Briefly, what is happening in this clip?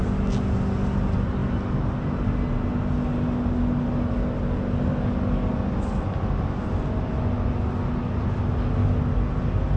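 A steady low engine hum that runs on evenly.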